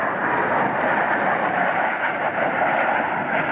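Jet engines of a formation of Blue Angels F/A-18 fighter jets flying past, a steady rushing jet noise.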